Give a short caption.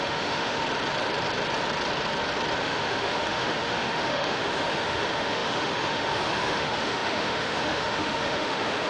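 Motorised hoists running steadily as they lift a lighting truss.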